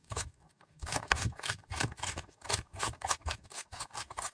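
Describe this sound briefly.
Chef's knife chopping carrots on a wooden cutting board: a quick, steady run of knife strikes against the wood.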